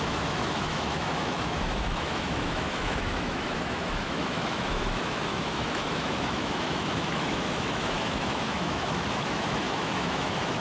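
Shallow mountain stream running over rocks, a steady even rush of water.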